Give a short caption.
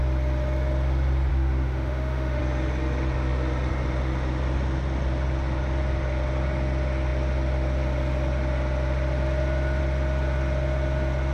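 John Deere 1025R subcompact tractor's three-cylinder diesel engine running steadily.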